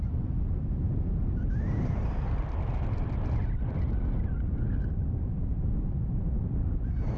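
Loud wind rushing over the microphone of a camera mounted on a paraglider in flight, a steady low rumble. A high whistle-like tone comes in twice, rising about one and a half seconds in and again near the end.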